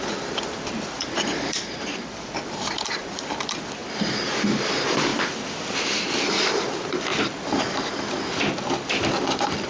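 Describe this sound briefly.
Handling noise: irregular clicks, taps and knocks as a hand moves over and grips a vintage metal cine-projector desk lamp.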